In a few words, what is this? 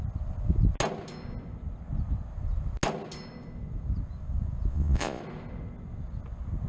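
rifle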